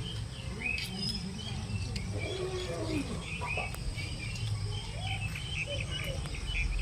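Birds chirping and calling, with a quick run of short repeated chirps around the middle, over a steady low rumble of outdoor background noise.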